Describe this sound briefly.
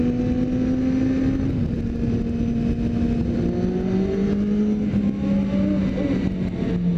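Suzuki GSX650F inline-four motorcycle engine accelerating through the gears, its pitch climbing and dropping back a little at each upshift.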